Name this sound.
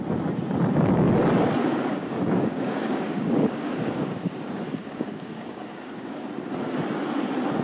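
wind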